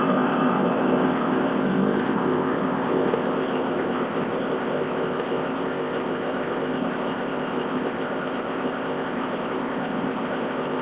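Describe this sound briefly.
Japanese diesel railcar engines (KiHa 58/KiHa 28 and KiHa 40 types) idling steadily, recorded through an early mobile phone's microphone.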